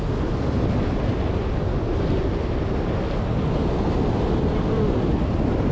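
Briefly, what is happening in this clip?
Wind buffeting the microphone of a camera riding on a moving bicycle: a steady, heavy low rumble.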